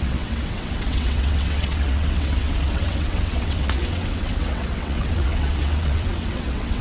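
Small wood fire crackling under a clay pot of shrimp that is being stirred with a spoon, over a steady low rumble, with one sharp click about halfway through.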